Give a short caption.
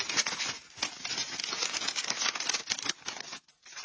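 Small clear plastic snack bags and packets rustling and crinkling as they are handled and packed, in bursts with short pauses.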